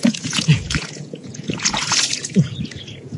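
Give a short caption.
Hands sloshing and splashing in shallow muddy water, grabbing at a catfish, in irregular spurts, with a couple of dull low thumps.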